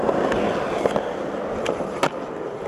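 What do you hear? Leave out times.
Skateboard wheels rolling over skatepark concrete: a steady rolling rumble with several sharp clicks along the way.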